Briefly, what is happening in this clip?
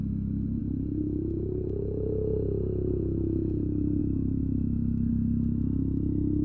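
A car driving, with a steady low engine and road rumble. The engine pitch slowly climbs, drops back.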